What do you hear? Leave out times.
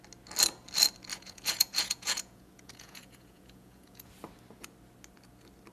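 Small metal parts clicking and clinking as they are handled.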